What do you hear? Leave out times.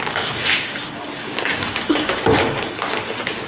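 People drinking cola from glasses, with scattered short gulping, sipping and breathing noises.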